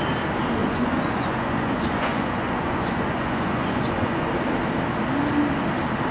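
Steady outdoor background noise with faint short bird chirps scattered through.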